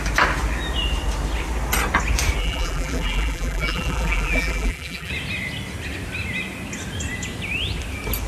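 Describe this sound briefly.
Knife chopping food on a cutting board.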